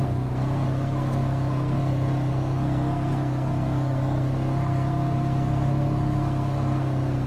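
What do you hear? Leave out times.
Engine of a side-by-side off-road vehicle running at a steady speed, heard from the seat, with a constant drone that shifts slightly in pitch a few times as the throttle changes.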